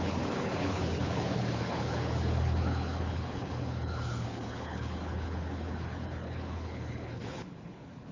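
JR Central HC85 hybrid diesel limited express pulling out past the platform, a steady low drone from its engine and running gear as the cars go by. About seven and a half seconds in it cuts off suddenly, leaving quieter station background.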